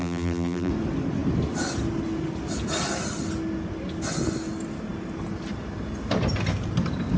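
London Underground 1973 Stock Piccadilly line train standing at the platform after pulling in, with a low rumble and a steady hum, three short hisses, then its sliding doors opening about six seconds in.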